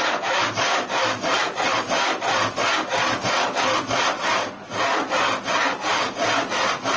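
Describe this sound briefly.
A back saw crosscutting a wooden board by hand in quick, even strokes.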